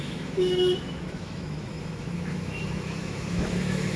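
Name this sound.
car horn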